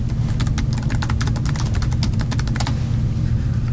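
Computer keyboard typing: a quick, faint run of keystrokes that stops about three seconds in.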